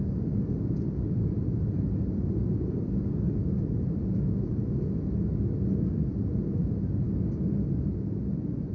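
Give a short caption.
Steady cabin roar inside an Embraer E190 airliner in flight, the engine and airflow noise of its CF34 turbofans heard from a seat beside the wing, strongest in the low range and unchanging.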